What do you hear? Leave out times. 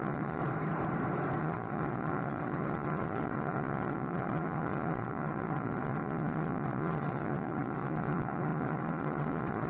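Jet airliner cabin noise in flight: the steady, even rush of the engines and airflow, heard from inside the cabin at a window seat over the wing.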